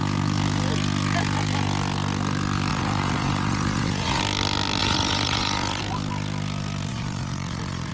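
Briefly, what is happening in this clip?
Straight-piped Hammerhead go-kart engine, running with its exhaust removed.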